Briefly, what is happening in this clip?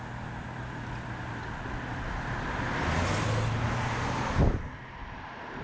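Electric mobility scooter driving along, its motor giving a steady low hum with a few light clicks and rattles.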